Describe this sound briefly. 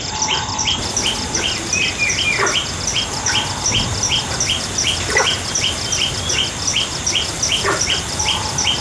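Birds chirping in rapid, repeated short notes over a steady high-pitched insect trill.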